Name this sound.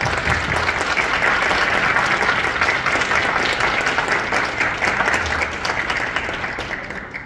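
applause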